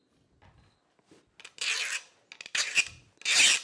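A hand file scraping across a piece of quenched rebar in three strokes, about a second apart, the last the loudest. The file is still skating on the steel but feels a little more grabby maybe, a sign that the quench has hardened it.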